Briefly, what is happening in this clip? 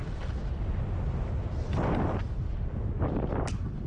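Wind buffeting the camera microphone while skiing downhill, a loud, steady low rumble, with skis hissing over packed snow in swelling surges on the turns.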